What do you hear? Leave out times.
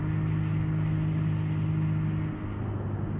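Yamaha WaveRunner VX Deluxe personal watercraft engine running hard at speed, over the rush of water spray. The engine note holds steady but steps down and back up a few times as the throttle changes.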